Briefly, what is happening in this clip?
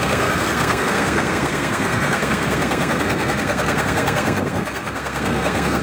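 Wind buffeting the microphone of a moving two-wheeler, with its engine running steadily underneath.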